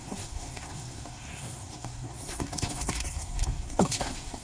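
Water lapping and splashing at the edge of a raft as a fishing net is handled, with a few faint knocks and wind rumble on the microphone.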